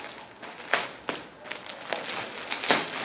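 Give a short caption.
Clear plastic garment bags crinkling and rustling as packed kurtis are handled, with sharp crackles of the plastic.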